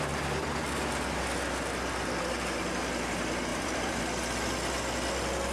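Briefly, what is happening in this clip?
Off-road vehicle's engine running under way, heard from inside the cab, with a steady hum and road noise.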